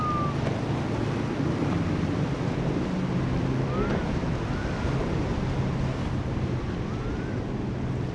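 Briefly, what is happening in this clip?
Steady rush of churned water and wind from a jet ski running through spray.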